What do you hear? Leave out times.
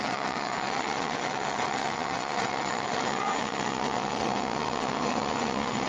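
A fire engine's diesel engine idling steadily, heard up close over city street noise.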